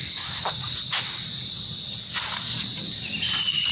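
Insects trilling in one steady high-pitched tone, with a few short crackles of footsteps on dry fallen leaves. A second, lower insect tone joins near the end.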